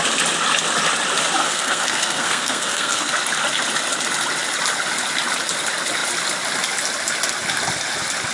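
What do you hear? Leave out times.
Water running and splashing off a six-foot waterwheel: a steady rush with many small splashes and drips.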